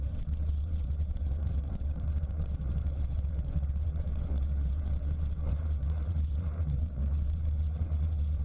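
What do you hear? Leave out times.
Radio-controlled model powerboat's engine idling while the boat sits at the landing stage, heard as a steady low rumble through the hull.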